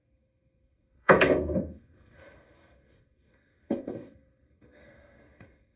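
Pool balls in play: a sharp crack of the cue striking the cue ball and balls colliding about a second in, the loudest sound, then a second, softer ball knock about three and a half seconds in, with faint knocks and rolling between.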